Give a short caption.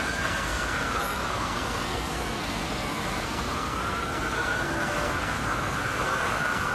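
UK ambulance siren wailing.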